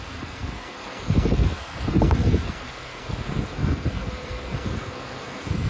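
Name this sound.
wind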